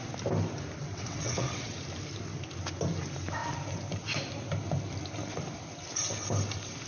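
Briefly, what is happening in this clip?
Minced meat sizzling in a pan as yogurt is stirred in with a spatula, the spatula scraping and knocking against the pan now and then.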